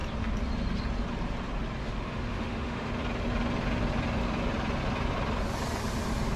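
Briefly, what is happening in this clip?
City road traffic: vehicles passing on the street.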